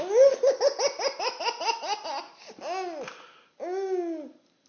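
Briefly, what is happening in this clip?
Seven-month-old baby laughing hard in repeated bouts.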